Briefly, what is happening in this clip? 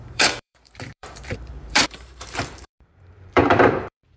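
Restocking a fridge: plastic snack cups and food packs set down in clear plastic organizer bins, making an irregular run of sharp clacks and knocks.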